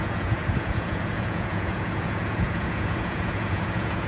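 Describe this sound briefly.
A vehicle engine idling steadily with a low hum.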